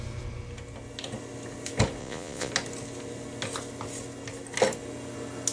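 Light clicks and taps of hands working at the circuit breakers of a manual transfer switch, pulling a wire free from a breaker terminal to swap the breaker. The two louder knocks come about two seconds and about five seconds in.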